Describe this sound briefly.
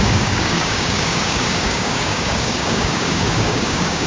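Strong wind and ocean surf on a beach.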